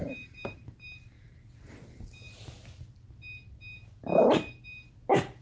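Small fluffy dog barking at its own reflection in a fridge door: two sharp barks about a second apart, near the end.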